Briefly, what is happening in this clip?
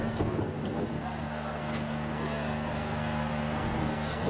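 A large engine running steadily at constant speed, with voices of people around it.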